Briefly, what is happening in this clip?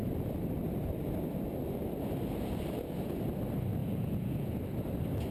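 Loud, steady wind rush buffeting a GoPro's microphone at riding speed.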